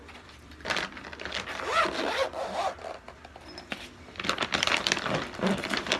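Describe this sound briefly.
Zipper on a black fabric sketching-kit case being drawn along, with the case rustling as it is handled.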